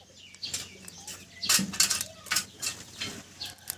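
Quail eggshell and dried membrane crackling and snapping as a blade picks them away to free a chick stuck in its shell. Irregular sharp clicks, loudest a little under two seconds in.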